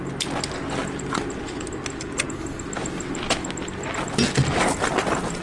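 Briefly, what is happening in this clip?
Scattered clicks and knocks of a rifle and shooting gear being handled, with gravel crunching and rustling as the shooter drops into the prone position.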